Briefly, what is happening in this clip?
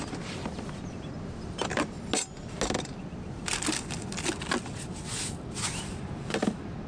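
Irregular clattering and clinking as a plastic storage tub of camp kitchen gear is opened and rummaged through: a plastic lid and tray knocking, and bottles and metal utensils chinking against each other. Under it is a steady low background noise.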